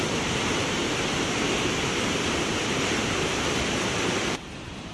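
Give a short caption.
Muddy floodwater rushing in an overflowing stream, a loud, steady rush of churning water.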